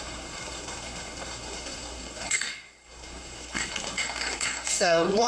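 A small utensil knocking and scraping against a small container while hardened crayon lip gloss is dug out. One sharp clink that rings on comes a little past halfway, then several quick clicks and scrapes about a second later.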